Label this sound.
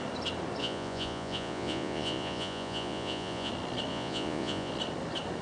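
animal call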